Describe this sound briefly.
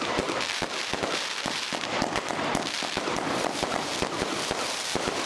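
Fireworks going off in rapid succession.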